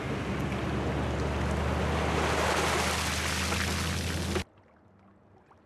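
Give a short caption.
Toyota Tundra pickup running with a steady low hum while its boat trailer is backed down the ramp into the water.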